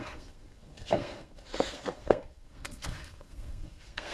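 Rustling and light clicks and knocks as small decoration items and their packaging are handled on a table.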